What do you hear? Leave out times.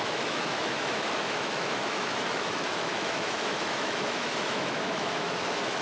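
Ariane 5 rocket at liftoff.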